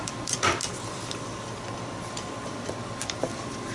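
Small rubber alphabet stamps tapping and clicking as they are dabbed on an ink pad and pressed onto a paper journal page. A few sharp clicks come in the first second, then scattered faint ticks.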